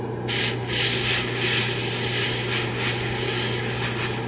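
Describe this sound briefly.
Airbrush spraying metallic paint in hissing bursts.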